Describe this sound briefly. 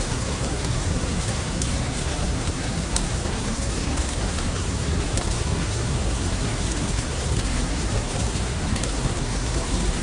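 Steady rain ambience: an even hiss of rainfall sprinkled with many small drop ticks.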